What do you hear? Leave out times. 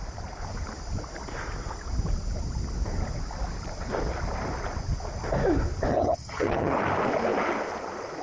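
Water splashing and sloshing, with wind rumbling on the microphone.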